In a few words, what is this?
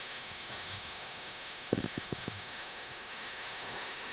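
toy motor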